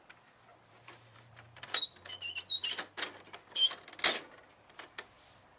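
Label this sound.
plastic toy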